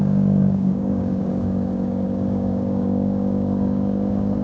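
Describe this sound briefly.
Honda CB125R's single-cylinder four-stroke engine through a LeoVince LV One Evo aftermarket exhaust, heard from on the bike while riding. The engine note rises under throttle and drops as the rider rolls off and changes gear, several times.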